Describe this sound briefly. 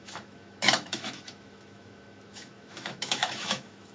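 Metal clatter as raw chicken pieces are scooped with a round metal lid and tipped from an aluminium colander into plastic buckets: irregular knocks and scrapes, about a dozen, over a steady hum.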